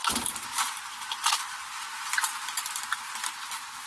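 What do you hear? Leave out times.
Scattered clicks, taps and rattling of electrical cable and a hand tool being worked at a metal breaker panel.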